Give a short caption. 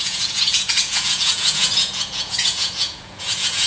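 Barn swallow nestlings begging: a few short high chirps.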